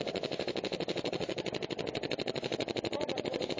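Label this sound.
paintball marker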